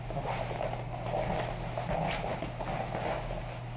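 Jiu-jitsu gi cloth rustling and a body shifting and rolling back on a grappling mat, with a few soft thumps, the most distinct about two seconds in.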